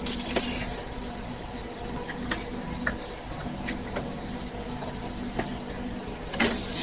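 A low steady hum with a few light clicks, then near the end a sudden loud sizzle as sliced cucumbers are tipped into hot oil in a frying pan.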